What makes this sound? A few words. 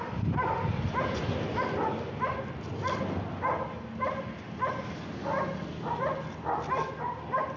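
dog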